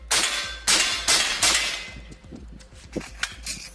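Rifle shots from an AR-57 upper (5.7×28 mm) mounted on a 3D-printed lower receiver being test-fired: four shots in quick succession in the first two seconds, each trailing off.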